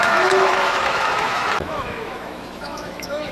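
Basketball arena sound: crowd noise dying away after a dunk, then, after a sudden drop about two seconds in, a quieter court with faint squeaks and a ball bouncing.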